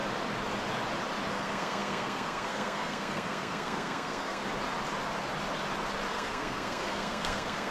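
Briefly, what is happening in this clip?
Underground cave river rushing steadily over rock, a constant loud wash of water, with a few brief knocks or splashes.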